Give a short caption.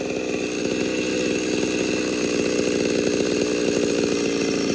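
Homelite 240 two-stroke chainsaw cutting through a log, its engine pitch wavering up and down under load.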